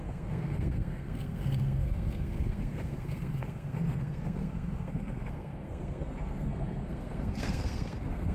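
Skateboard wheels rolling over a concrete parking deck: a steady low rumble, with wind on the microphone and two short hisses near the end.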